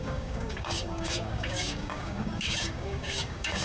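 Long metal spatula scraping and knocking around a large steel wok, about eight quick strokes, with food sizzling in the hot pan as the last of a stir-fry is scooped out.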